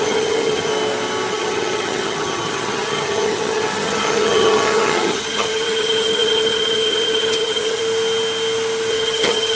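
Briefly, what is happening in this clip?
Hoover WindTunnel Max upright vacuum cleaner running continuously, a steady motor whine over rushing air.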